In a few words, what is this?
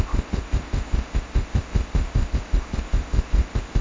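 raccoon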